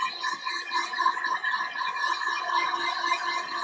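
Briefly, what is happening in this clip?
Craft heat gun drying wet paint on fabric.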